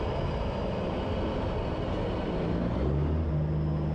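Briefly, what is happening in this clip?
Kenworth semi truck's turbo diesel engine pulling a loaded lowboy through the gears.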